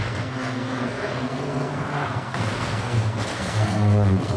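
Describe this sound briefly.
Peugeot 208 Rally4 rally car's turbocharged three-cylinder engine revving hard as it passes close, its pitch climbing and dropping with gear changes. Loose gravel and dirt hiss from the tyres as it slides through the bend.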